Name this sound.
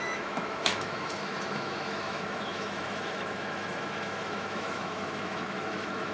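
microwave oven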